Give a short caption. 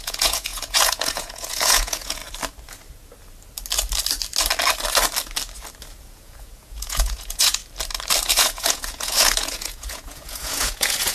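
Foil trading-card pack wrappers being torn open and crinkled by hand, in repeated bursts with short pauses between them.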